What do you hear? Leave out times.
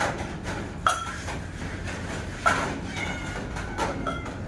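Kitchen clatter.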